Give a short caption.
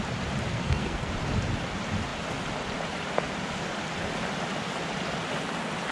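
Steady hiss of wind and rain under a mountain thunderstorm, with a few faint ticks and no thunder peal.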